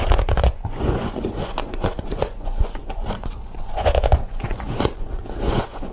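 Biting and chewing chunks of frosty, powdery frozen ice: a steady run of crisp crunches and crackles.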